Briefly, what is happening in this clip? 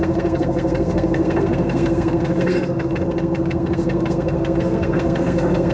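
A vehicle's engine idling steadily, with an even, rapid pulse.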